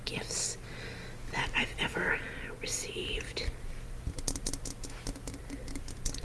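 Quick, light taps on a glass snow globe, a rapid run of small clicks starting about halfway through, with a couple of duller knocks shortly before the end.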